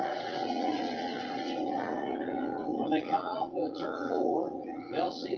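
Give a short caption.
Television sound of a NASCAR race broadcast playing in a small room: a commentator talking over a steady background of race noise.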